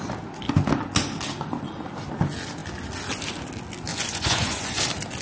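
Plastic shrink wrap on a cardboard box crinkling and crackling under the hands as it is worked loose, with a few sharper clicks.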